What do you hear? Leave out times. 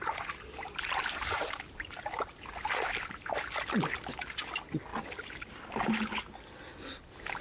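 Irregular splashing and sloshing of shallow, muddy water as feet wade through it and hands dig and grope in the mud.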